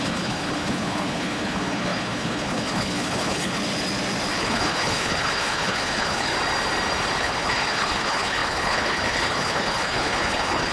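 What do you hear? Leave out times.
Jet engines running on an aircraft carrier's flight deck: a steady roar with a high, even whine.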